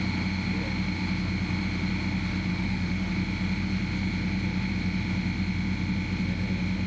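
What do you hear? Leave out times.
Steady machinery drone of a patrol craft under way, with a low, fast, even pulse and a thin high whine that stay constant throughout.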